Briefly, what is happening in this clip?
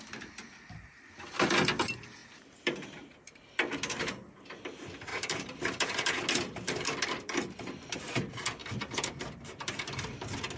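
Metal clatter and rattling from a portable propane camp stove being set up.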